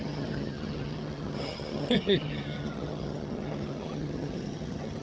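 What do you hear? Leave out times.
Sea surf washing over rocks, with wind buffeting the microphone: a steady rushing noise. A short burst of voice.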